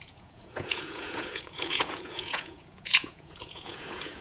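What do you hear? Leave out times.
Close-miked mouth sounds of eating a spicy noodle wrap: wet, irregular chewing with sharp smacking clicks.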